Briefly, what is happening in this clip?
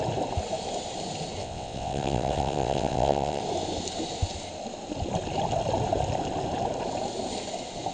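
Scuba diving underwater, heard through a camera's waterproof housing: a muffled, steady low rush of water.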